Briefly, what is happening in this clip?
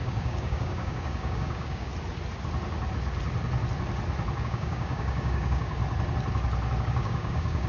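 Steady rainfall, the hiss dotted with faint drop ticks over a constant low rumble.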